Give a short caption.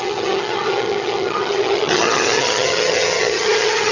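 A pack of Formula 500 winged sprint cars racing on a dirt speedway, their 500cc single-cylinder engines making a continuous drone that wavers up and down as they lap.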